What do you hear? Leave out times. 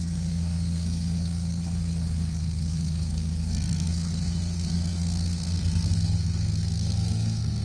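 Vintage propeller aircraft piston engines running steadily.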